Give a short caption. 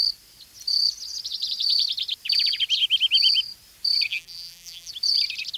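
Several songbirds singing and twittering at once, a chorus of short whistles and trills.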